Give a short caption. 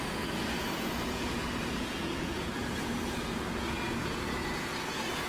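Traffic noise heard from inside a moving car: the car's own engine and road noise, with other cars and motorcycles driving alongside.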